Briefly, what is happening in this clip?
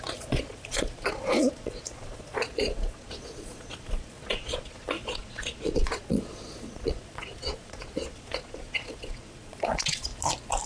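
A man chewing mouthfuls of pork belly adobo and rice, with scattered wet clicks.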